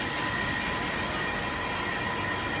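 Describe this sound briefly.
Puffed snack extrusion production line running: a steady, loud machinery noise with a constant high whine.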